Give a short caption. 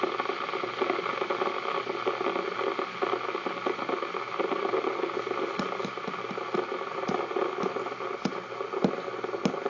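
Fidget spinner spinning flat on a tabletop during a spin-time test: a steady bearing whir that slowly fades as it slows down.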